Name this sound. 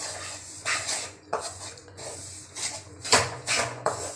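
spatula stirring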